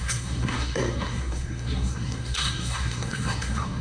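A person chewing and eating off a fork, with small wet mouth sounds and clicks, the sharpest a short click about two and a half seconds in.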